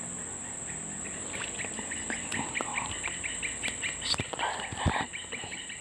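Insects chirping in a steady rhythm, about four short chirps a second, over a high steady insect drone. A few sharp clicks and small splashes come in the middle, the loudest a thump about five seconds in, as a small fish is taken from the water on a light rod.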